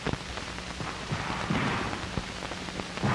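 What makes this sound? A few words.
revolver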